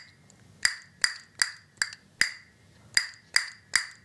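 Castanets struck one finger at a time in a finger drill: single crisp wooden clicks at an even pace of about two and a half a second, with a short pause near the middle.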